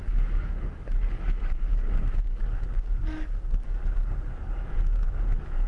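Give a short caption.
Wind buffeting a helmet-mounted GoPro Hero3 microphone, a steady deep rumble, mixed with the noise of mountain bike tyres rolling fast over a dry dirt trail. A few sharp knocks and rattles come as the bike hits bumps.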